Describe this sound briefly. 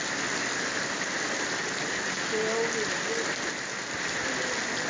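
Heavy rain pouring steadily onto a street, parked cars and stone paving.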